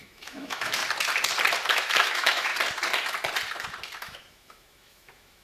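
Applause from a small, sparse audience: many hands clapping, building up quickly and dying away after about four seconds.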